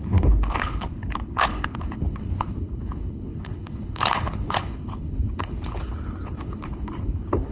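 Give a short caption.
A plastic Rubik's cube being turned by hand: its layers click and clack in quick runs of turns, broken by short pauses.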